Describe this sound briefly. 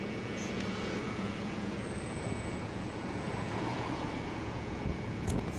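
Steady outdoor street noise, an even rushing hiss like traffic going by.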